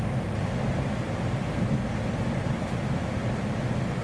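Steady running noise inside the passenger cabin of a JR Kyushu N700-8000 series Shinkansen car: an even low rumble and hum of the train in motion, shortly before arrival.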